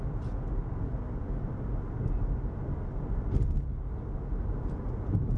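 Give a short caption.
Steady low rumble of a car's engine and tyres on the road, heard from inside the cabin while driving at speed.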